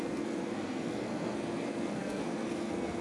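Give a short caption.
Steady jet engine and airflow noise inside an airliner cabin on descent, an even, unbroken rush weighted toward the low end.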